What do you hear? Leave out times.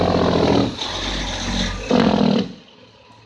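Semi truck's air horn sounding loudly as the truck goes by, its pitch dropping.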